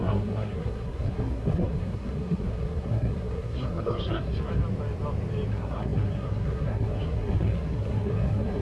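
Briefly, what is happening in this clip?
Running noise of a 285-series electric sleeper train heard from inside a sleeper compartment: a steady low rumble of the wheels on the rails.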